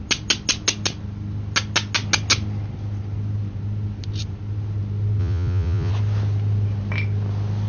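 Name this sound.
stone abrading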